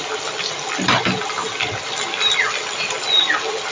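Potatoes, pointed gourd and squash with rice and spices sizzling steadily in hot oil in a wok, with a metal spatula scraping the pan about a second in.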